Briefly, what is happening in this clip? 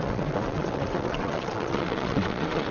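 Heavy rain pouring down on and around a car in a thunderstorm, with thunder rumbling.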